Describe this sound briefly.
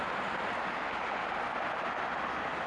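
Jet airliner engines heard from across an airfield: a steady, even noise with no breaks.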